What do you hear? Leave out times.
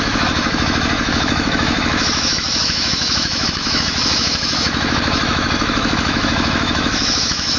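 Homemade belt-driven circular saw bench ripping waru (sea hibiscus) planks.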